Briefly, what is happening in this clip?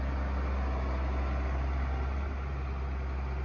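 A 2000 Case IH MX240 tractor's 227 hp CDC diesel engine running steadily while the tractor drives around.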